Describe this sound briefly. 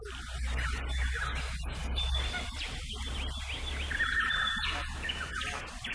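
A small frog calling, a run of about nine quick rising chirps.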